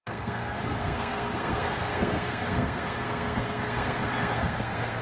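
Motorboat engine running steadily at towing speed, with wind buffeting the microphone.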